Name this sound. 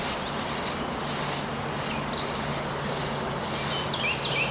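bird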